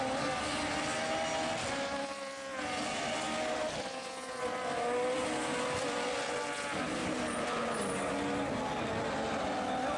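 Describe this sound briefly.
Several Super 1600 rallycross cars racing, their small naturally aspirated 1.6-litre four-cylinder engines revving hard and rising and falling in pitch through gear changes and corners.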